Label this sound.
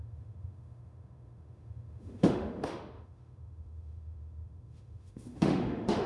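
catcher's mitt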